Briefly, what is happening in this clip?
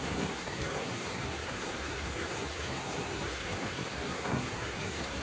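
A John Deere compact tractor's diesel engine idling.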